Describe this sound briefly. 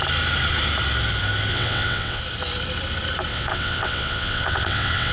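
Polaris Sportsman ATV engine running steadily while ridden over slickrock, its note stepping up and down a few times. Scattered light clicks and knocks.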